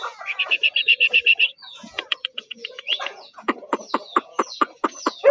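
Birds chirping: a quick, even trill of high chirps, then a steady series of short, sharp, falling chirps about five a second.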